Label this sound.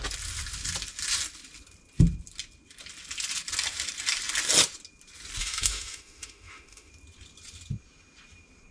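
knife chopping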